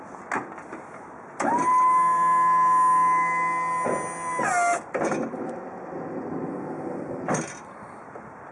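Manilec ES 420 DL electric pallet stacker's hydraulic pump motor whining steadily for about three seconds, working the initial lift. Near the end of the run the pitch drops and the whine cuts off. It is preceded by a couple of sharp clicks and followed by a shorter, weaker motor run.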